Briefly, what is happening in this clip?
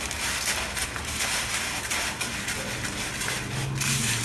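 Dry vermicelli rustling and crackling as hands press it around a batter-coated mashed-potato ball.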